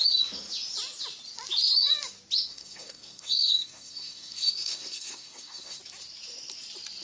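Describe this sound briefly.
Birds chirping with short high calls.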